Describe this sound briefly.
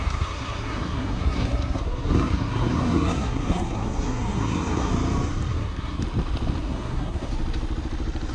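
Motorcycle engine running as the bike is ridden along a street.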